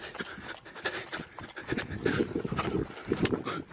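Rapid, heavy panting breaths, mixed with irregular rustling and bumping.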